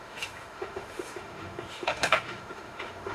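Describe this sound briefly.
Cutlery clicking and clinking against dishes during a meal: a scatter of short, sharp taps.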